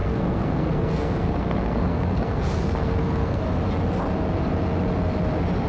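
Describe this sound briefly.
Heavy diesel mining machinery running steadily, a continuous loud engine drone with no pauses or impacts.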